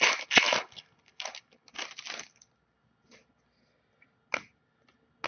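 Foil wrapper of a trading-card pack crinkling and tearing as it is ripped open, in a quick run of rustles over the first two and a half seconds. After that, a few separate sharp clicks as the cards are handled.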